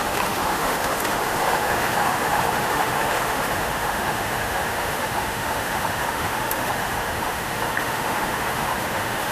koeln, window, descending thunder & rain
rain during a thunderstorm.
recorded june 22nd, 2008.
project: "hasenbrot - a private sound diary"
Cologne, Germany